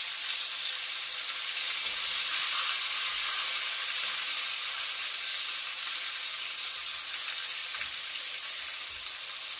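Masala-marinated chicken pieces shallow-frying in hot oil in a pan, with a steady sizzle, while a wooden spatula stirs and turns the pieces.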